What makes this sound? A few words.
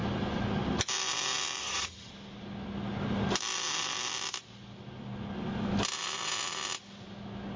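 welder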